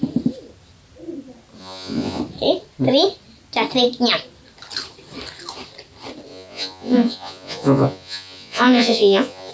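People chewing small crunchy cracker-like cookies, with short crisp crunches, between brief bursts of voice.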